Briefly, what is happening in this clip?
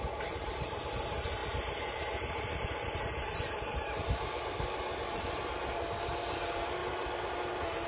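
Remote-controlled scale model excavator at work, its small electric motors whining with a pitch that rises and falls as the arm and body move, over a steady hiss.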